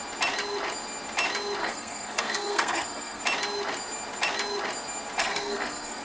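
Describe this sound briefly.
Epson Stylus Color 740 inkjet printer printing a photo in 720 dpi photo-quality mode. Its print head carriage shuttles back and forth across the page in an even, repeating rhythm of passes.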